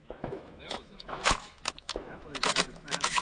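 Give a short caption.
Gunshots in quick irregular strings and pairs, the later ones from a Mossberg 930 semi-automatic 12-gauge shotgun fired at steel and clay targets.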